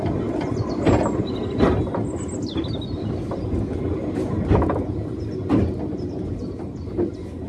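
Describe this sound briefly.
Narrow-gauge train wheels clacking and knocking over the rail joints.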